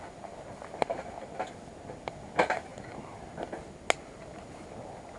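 Wood fire crackling in a small steel fire box (Tentipi Hekla 7), with scattered sharp snaps and clicks at irregular intervals, the strongest cluster about midway.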